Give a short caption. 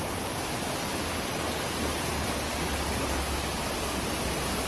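Spring water rushing steadily, a constant even hiss of flowing water.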